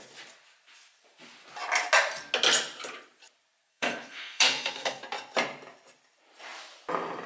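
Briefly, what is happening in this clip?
Steel square-tube frame clattering in short, separate bursts as it is handled and set down.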